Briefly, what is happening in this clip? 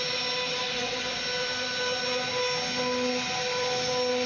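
CNC wood router running, its spindle giving a steady whine as the bit carves a wooden relief panel.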